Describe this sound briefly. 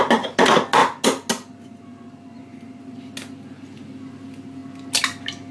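Kitchen food-preparation sounds over a steady low hum.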